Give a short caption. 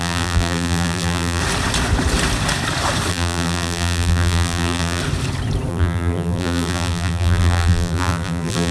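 Wind rumbling and buffeting on the microphone in an open field, steady throughout, with scattered faint clicks and ticks.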